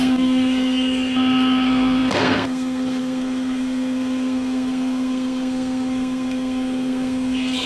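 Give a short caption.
A steady machine hum, broken by five sharp shots of a pneumatic stapler fastening a thin plywood ring.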